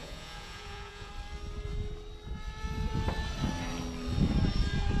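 Blade 330 S electric RC helicopter flying at a distance: a steady whine from its motor and rotor blades whose pitch shifts now and then, with low wind buffeting on the microphone.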